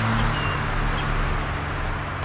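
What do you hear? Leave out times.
Passenger coaches of a steam train rolling past, their wheels clicking over the rail joints in a steady rhythm.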